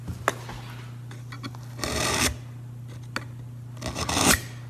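Two short rasping strokes of a hand tool across wood, about two seconds apart, among a few light knocks and clicks.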